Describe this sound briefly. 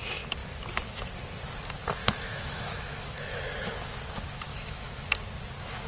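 Low steady background hiss from a camcorder outdoors.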